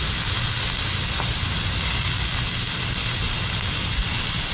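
A thick steak searing on a hot Blackstone griddle: a steady sizzle with an occasional faint pop.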